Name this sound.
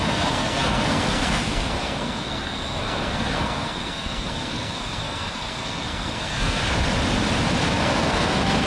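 ocean waves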